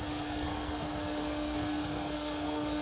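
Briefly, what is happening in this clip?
The 4.5 kW air-cooled spindle of a 1325 CNC router running steadily while its bit carves a pattern into a wooden sheet.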